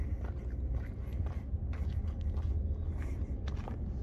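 Footsteps and scuffs on a concrete breakwater, as scattered sharp clicks, over a steady low rumble.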